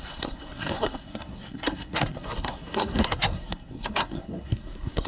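Irregular knocks and rustling from a handheld camera being carried while walking across a wooden deck, over a steady low rumble.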